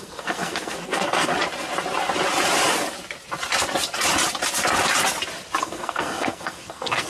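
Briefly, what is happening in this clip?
Farm birds calling, with many short clicks and knocks throughout.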